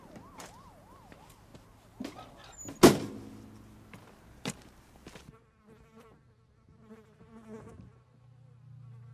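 A faint warbling buzz, rising and falling about three times a second, then an aluminium trailer door banging shut about three seconds in with a brief metallic ring. Faint chirping and a low hum follow.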